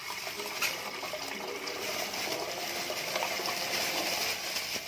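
Tap water running steadily into a stainless steel pot, with one sharp knock about a second in.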